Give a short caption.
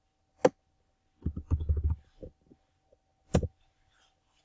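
Computer keyboard typing in irregular bursts of key clicks and dull thumps, with pauses between the bursts. A faint steady high hum runs underneath.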